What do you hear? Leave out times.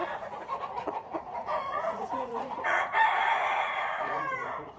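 Gamecocks crowing again and again, several crows overlapping, with clucking in between.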